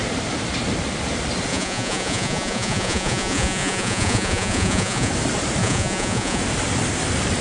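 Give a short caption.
Small waterfall pouring over rock into a narrow canyon.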